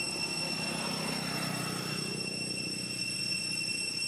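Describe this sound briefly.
A constant high-pitched whine over steady outdoor noise.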